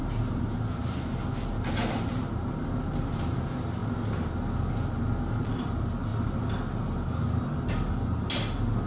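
Scattered taps and clinks of bricklaying work, trowel and bricks being handled, with one sharp clink near the end, over a steady low hum.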